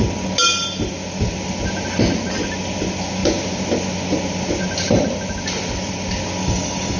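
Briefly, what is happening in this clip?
Wooden pestle pounding inside a stainless steel pot.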